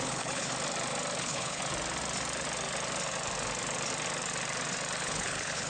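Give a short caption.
The 7 HP petrol engine of a walk-behind clipper-type grass cutter running steadily as it cuts through tall grass.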